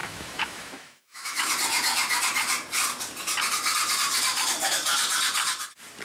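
Toothbrush scrubbing teeth in quick, even back-and-forth strokes, starting about a second in and stopping about a second before the end.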